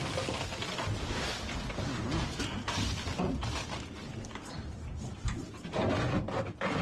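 Ice cubes poured from a bag over fish in a plastic tub and pushed around by hand, a steady rattle and crunch. Near the end there are sharper knocks and clatters of plastic tubs and a tray lid being handled.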